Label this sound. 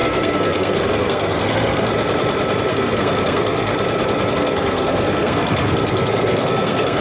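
embroidery machine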